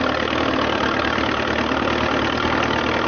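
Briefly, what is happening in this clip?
Engine of a vintage steel-wheeled tractor running steadily under load while pulling a plough.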